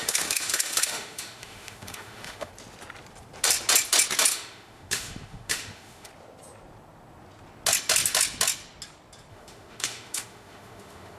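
Airsoft guns firing in bursts of rapid clicking shots. There are several bursts, with the loudest about four and eight seconds in and a short pair near the end.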